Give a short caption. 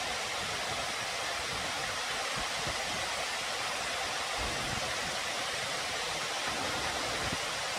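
Waterfall: many thin streams of water falling down a mossy rock face and splashing onto the rocks below, a steady, even rush of water with little low rumble.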